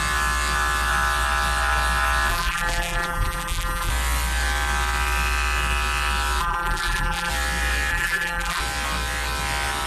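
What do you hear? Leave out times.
Andis five-speed electric dog clipper running continuously as it is pushed through a matted coat, a steady motor buzz whose level dips and swells slightly with the work.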